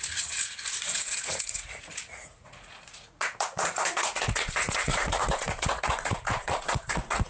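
A line of dominoes toppling on a tiled floor: rapid small clicks and clatter. About three and a half seconds in, a steady run of sharp clacks starts suddenly, about five a second.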